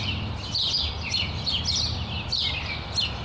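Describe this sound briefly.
Birds chirping, many short, quick falling chirps one after another, over a low steady hum.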